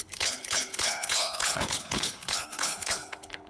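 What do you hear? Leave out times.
Rapid strings of gunshots from revolvers, lever-action rifles and shotguns, with steel targets ringing out at several pitches as they are hit.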